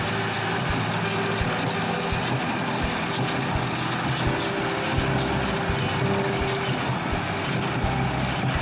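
Tractor engine running steadily while driving a small square baler, with the baler's mechanism clattering and knocking repeatedly as it picks up hay.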